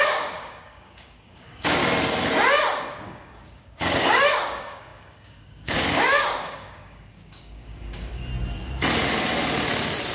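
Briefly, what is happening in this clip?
Pneumatic impact wrench loosening engine bolts one after another.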